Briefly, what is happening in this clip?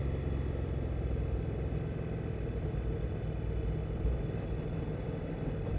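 Honda Integra NC750D's parallel-twin engine running under way, close to the microphone.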